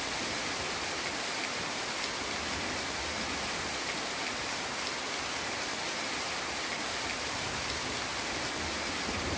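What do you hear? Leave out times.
Heavy rain falling steadily, with thunder rolling in low rumbles that swell and fade several times.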